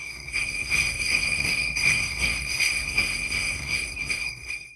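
Sleigh bells jingling in an even shaking rhythm, roughly three shakes a second, fading in and cutting off abruptly just before the end.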